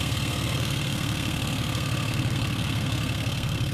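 24-valve Cummins inline-six turbodiesel in a Dodge Ram 2500 idling just after starting, its exhaust open and free-flowing with no emissions equipment: very loud, a fast steady pulsing with a deep diesel growl and a raspy fart-can edge.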